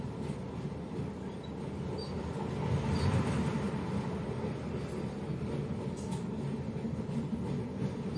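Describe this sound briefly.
Cabin sound of a LiAZ-677M city bus, its V8 petrol engine running.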